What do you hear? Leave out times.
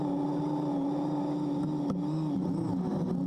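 Motorcycle engine running steadily under way, its pitch wavering slightly with the throttle.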